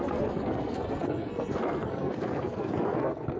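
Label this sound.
wind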